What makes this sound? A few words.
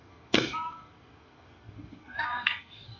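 cricket bat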